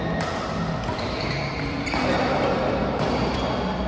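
Badminton doubles rally: rackets strike the shuttlecock about three times, sharp and a second or so apart, amid short high squeaks of court shoes on the floor.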